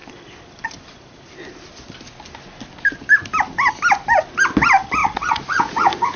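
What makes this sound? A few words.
puppy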